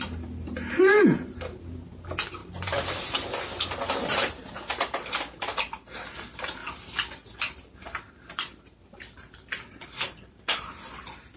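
Close-up eating sounds: a person chewing chewy tteokbokki rice cakes, with scattered wet mouth clicks and a plastic fork scraping and tapping in a paper cup. A brief voiced "mm" falling in pitch comes about a second in.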